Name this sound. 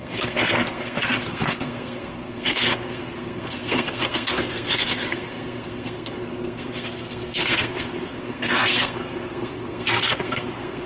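sandpaper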